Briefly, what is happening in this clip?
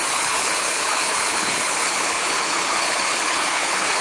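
Scania K340iB coach engine running at low speed and idling as the bus manoeuvres into a bay. It makes a steady noise that grows gradually louder.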